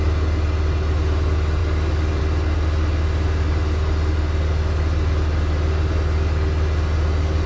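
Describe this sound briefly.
Robin DR400 light aircraft's piston engine and propeller droning steadily in flight, heard from inside the cockpit.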